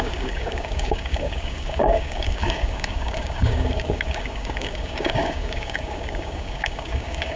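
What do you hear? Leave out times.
Underwater sound picked up through a GoPro housing: a muffled wash of water with sharp metallic clicks and knocks as a knife and hands work on a wire-mesh fish cage.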